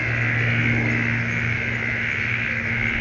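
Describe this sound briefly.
Steady, high-pitched chorus of insects, with a low steady hum beneath it.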